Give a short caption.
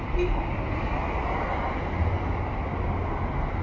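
Street traffic.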